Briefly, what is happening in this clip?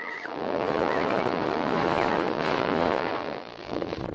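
Wind rushing over the microphone of a selfie-stick camera in paraglider flight, rising and falling in gusts.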